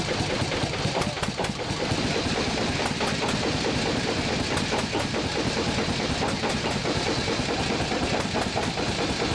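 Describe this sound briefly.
Old Deutz stationary engine running steadily, its flywheel turning, with a rapid, even clatter.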